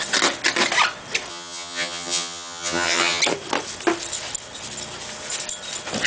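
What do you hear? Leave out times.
West Highland terrier puppy mouthing and pawing at an inflated rubber balloon.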